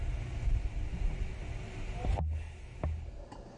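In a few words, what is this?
rumble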